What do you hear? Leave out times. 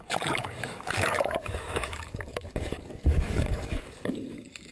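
Seawater sloshing and gurgling.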